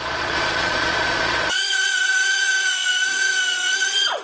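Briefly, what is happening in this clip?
A milling machine runs a small drill bit into a steel part held in a vice.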